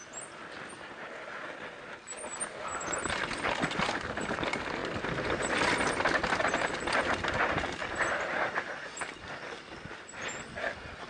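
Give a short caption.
Downhill mountain bike ridden fast over a bumpy dirt trail, heard from a helmet camera: wind rushing over the microphone, tyres on dirt and the bike rattling and knocking over the bumps.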